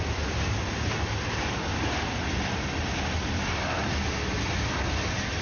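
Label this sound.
freight train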